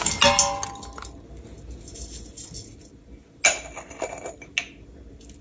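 A bowl clinks against a stainless-steel pressure-cooker insert as chopped Swiss chard stalks are tipped in, the metal ringing briefly. A second, sharper clink comes about three and a half seconds in, then a small click and a dull knock near the end, with faint rustling of food between them.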